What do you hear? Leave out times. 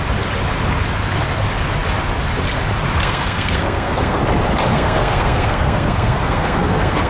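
Wind buffeting the microphone over water moving along the hull of an anchored boat: a steady rushing noise, heaviest in the low end.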